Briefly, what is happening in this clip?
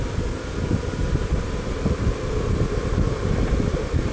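Wind buffeting the microphone of a camera mounted on a Honda Gold Wing 1800 motorcycle at highway speed, a continuous rumbling rush that swells and eases, with the bike's flat-six engine and tyre drone underneath and a faint steady whine.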